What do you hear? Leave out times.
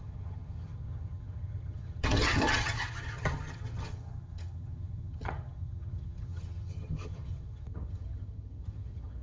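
Metal lockers being handled: scattered metallic clicks and clinks.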